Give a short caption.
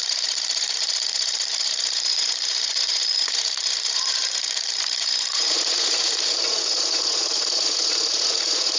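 Small alpha-type hobby Stirling engine running fast on a vegetable-oil candle flame, its piston and flywheel making a quick, steady mechanical rattle.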